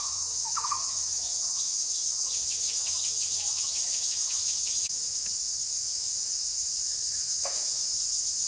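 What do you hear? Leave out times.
Blue-throated barbet calling.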